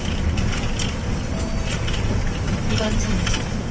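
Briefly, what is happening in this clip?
Hyundai New Super Aerocity city bus heard from inside the cabin while driving: a steady low engine and road noise, with occasional short rattles and knocks from the bus body and fittings.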